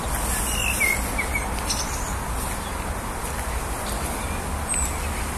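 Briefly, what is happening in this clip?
Small birds chirping in a few short, scattered calls high over a steady low rumble.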